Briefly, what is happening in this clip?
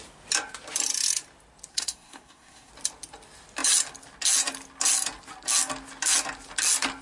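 Socket ratchet wrench clicking in repeated short bursts of rapid ticks as the clutch cover bolts are turned on the flywheel, with brief pauses between bolts.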